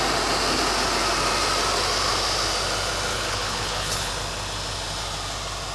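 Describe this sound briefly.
First Great Western High Speed Train (InterCity 125) passing close by, its coaches rumbling over the track with the rear Class 43 power car's diesel engine humming.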